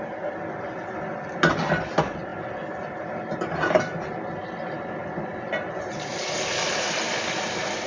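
A metal ladle knocks a few times against an aluminium pot as the chilli gravy is stirred. About five and a half seconds in, a hot oil tempering (baghar) of cumin, mustard seeds and whole red chillies is poured into the gravy and sizzles steadily.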